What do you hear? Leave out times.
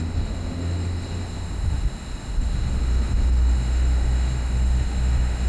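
Wind rumbling on the microphone.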